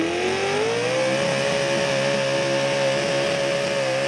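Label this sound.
pulling engine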